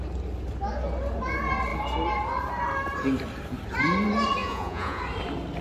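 Children's high voices calling and shouting at play, loudest about three and a half seconds in, over a steady low hum.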